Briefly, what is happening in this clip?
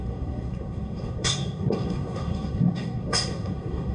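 Golf club striking a ball off a driving-range mat.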